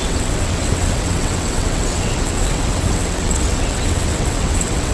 Fruitvale, BC, Canada - McLeod Road Fruitvale BC March